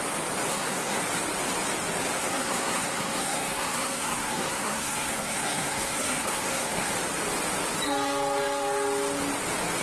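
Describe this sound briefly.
Heavy rain pouring steadily.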